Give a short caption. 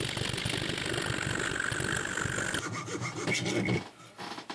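Hacksaw cutting a narrow slit into a jaw harp's flat plate clamped in a bench vise, the slit that frees the harp's tongue.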